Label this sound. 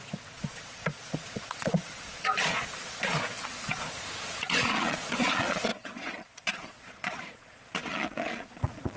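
stir-fry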